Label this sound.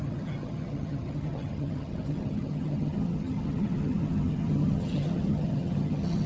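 car wash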